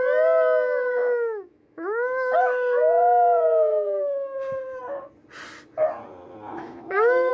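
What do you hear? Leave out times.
Hungarian vizsla puppy howling: two long drawn-out howls.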